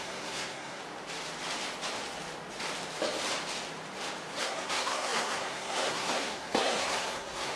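Tissue paper rustling and crinkling as sheets are pulled from a stack and tucked into a packaging box, swelling and fading unevenly as it is handled.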